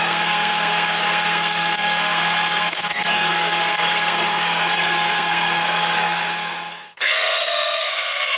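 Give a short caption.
A steady low hum.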